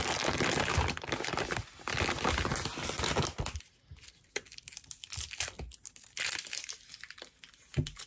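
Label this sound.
snack bag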